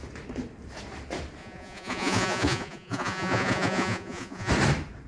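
Fabric sofa cover rustling and rubbing as it is lifted and pulled back by hand, louder from about one and a half seconds in, with a brief stronger rustle near the end.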